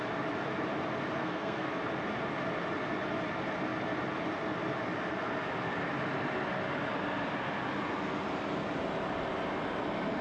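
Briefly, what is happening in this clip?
1941 Axelson 14x30 gearhead engine lathe running steadily under power while turning a long steel bar, its headstock gearing giving a constant mechanical whir.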